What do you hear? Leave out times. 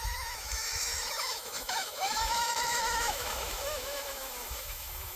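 Brushless electric motor of an RC outrigger boat whining as it runs across the water on a low 25C-rated lipo pack.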